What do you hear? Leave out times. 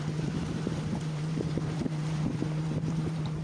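Wind buffeting the microphone and water rushing past a small sailboat under sail.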